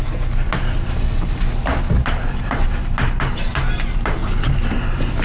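Chalk writing on a blackboard: irregular sharp taps and short scratches as letters are written, about a dozen strokes at an uneven pace.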